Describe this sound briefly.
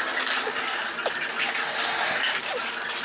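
Hand ratchet clicking as small bolts are backed out of an engine cooling-fan motor's bracket. Light metallic clinks and knocks come from the loose bolts and the metal bracket being handled.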